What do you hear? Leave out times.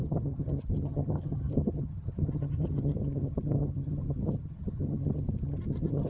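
Goats bleating repeatedly over a steady low rumble.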